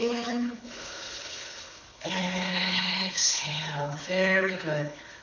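A woman's voice in long, held, sung-like notes, stepping between a higher and a lower pitch, with a breathy stretch about half a second in.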